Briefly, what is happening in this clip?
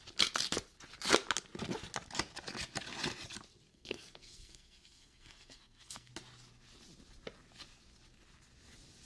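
Plastic-foil Pokémon card pack being torn open and crinkled.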